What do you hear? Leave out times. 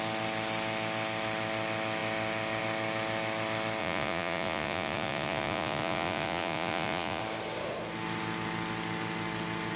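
Petrol-engined balloon inflator fans running steadily at full speed, blowing cold air into hot-air balloon envelopes.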